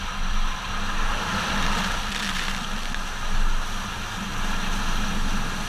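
Toyota Tacoma pickup driving through muddy field ruts: steady engine and tyre noise under heavy wind rumble on the microphone, with two sharp ticks, about two and a half seconds in and again near the end.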